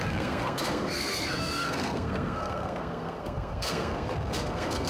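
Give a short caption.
Loud rumble of longboard wheels rolling over concrete, with wind buffeting the microphone and several sharp knocks as the wheels cross joints and rough patches.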